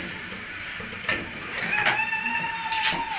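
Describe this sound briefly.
Steel ladle stirring and scraping grated coconut through a steel karahi of hot ghee, with scattered clicks over a faint sizzle.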